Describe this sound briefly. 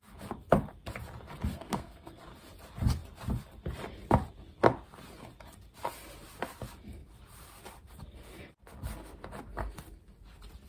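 Pizza dough being kneaded by hand on a plastic lid: irregular soft pats, squishes and rubs as the dough is pressed, folded and turned. A couple of sharper knocks stand out.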